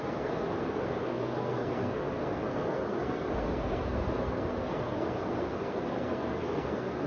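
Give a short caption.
Shallow river running over rocks and riffles: a steady rush of flowing water.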